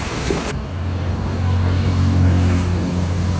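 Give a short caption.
Street traffic noise: a steady rush of passing road vehicles.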